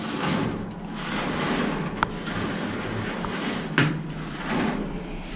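Hands sweeping dried mushroom slices across a wire-mesh drying screen: repeated swishing rustles, with two sharp clicks about two and three and a half seconds in.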